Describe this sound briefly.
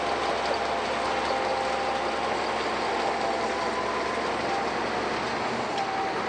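Shantui crawler bulldozer's diesel engine running steadily while it pushes sand.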